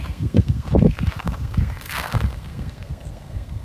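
Footsteps on dry dirt and grass: a run of soft, irregular low thuds, with a brief rustle about two seconds in.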